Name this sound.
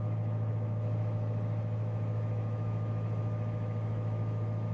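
boat engine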